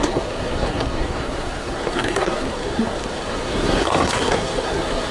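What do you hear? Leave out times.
Subaru Forester's flat-four engine running at low revs as the car is eased up onto a rock under a rear tire to level it, with several sharp knocks and crunches from the tire and stones.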